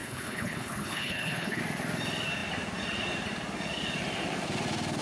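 A string of short, high-pitched squeaking calls from a young long-tailed macaque, about two a second. Near the end a low engine sound grows louder.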